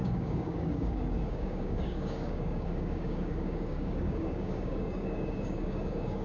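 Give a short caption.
Nova Bus LFS city bus heard from inside the cabin while under way: a steady low engine and road rumble with a drivetrain whine whose pitch rises and falls as the bus speeds up and slows.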